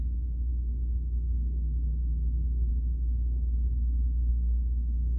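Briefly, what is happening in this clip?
Steady low hum.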